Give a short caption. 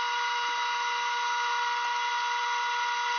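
A steering valve being scrubbed with a brush in a parts washer: light scraping and swishing, with a few sharp clicks. A steady high-pitched whine with several even tones runs underneath it.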